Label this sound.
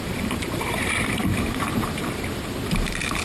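kayak paddle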